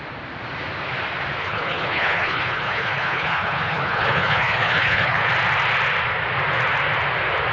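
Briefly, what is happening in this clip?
Boeing 787-9 Dreamliner's jet engines on its landing rollout just after touchdown.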